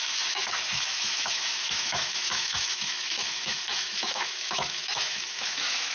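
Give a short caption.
Diced onion landing in hot oil in a frying pan and sizzling loudly, stirred with a wooden spoon that clicks and scrapes against the pan.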